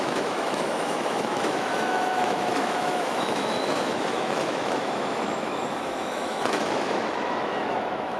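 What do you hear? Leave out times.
A large arena crowd cheering and whistling in a dense, steady roar.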